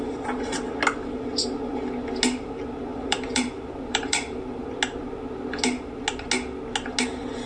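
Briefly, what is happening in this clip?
Irregular sharp clicks and scratchy rubbing noises over a steady low hum.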